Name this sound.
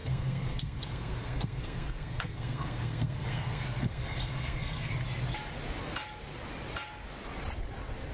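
hoe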